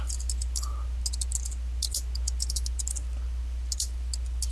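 Computer keyboard being typed on: keystroke clicks in quick, irregular runs, with a couple of sharper clicks about two and four seconds in, over a steady low hum.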